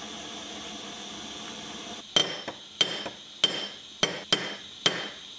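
A handheld gas torch hissing steadily for about two and a half seconds, then stopping. A hammer then taps the heated steel lock piece of a folding knife on an anvil: seven ringing metal strikes about every half second or so, to squish the lock slightly wider and take up its front-to-back looseness.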